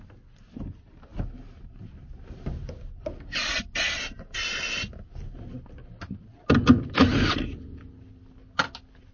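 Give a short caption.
Intermittent handling noise of hands and tools working on a furnace's plastic condensate drain pipes: scattered clicks, rubs and knocks.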